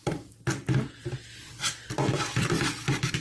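Stainless steel spoon stirring thick soap batter at trace in a stainless steel pot, with irregular knocks and scrapes of the spoon against the pot, pausing briefly about half a second in.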